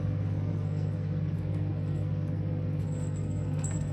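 A steady low machine hum, made of several even tones, with a few faint ticks near the end.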